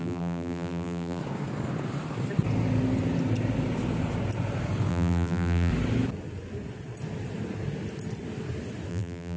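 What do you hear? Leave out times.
Street traffic close by: a truck engine running and passing with road noise.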